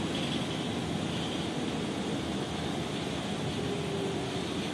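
Steady engine and road noise heard inside a moving city bus.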